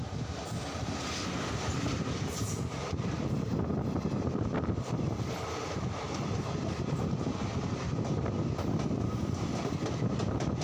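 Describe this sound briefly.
Passing Indian Railways passenger train, hauled by an electric locomotive, running by on the adjacent track close to the microphone: a steady loud rumble of wheels on rail with rapid clicking as the coach wheels cross the rail joints.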